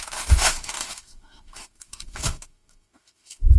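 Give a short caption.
Clear plastic shrink-wrap on a trading card box being torn and crumpled by hands, a crackly crinkling that comes in three spells with a few soft knocks.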